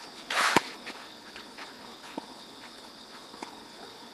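A tennis ball struck with a racket in an overhead smash about half a second in: a brief rush of noise ending in a sharp crack. A few faint ball bounces follow, over a steady high insect buzz.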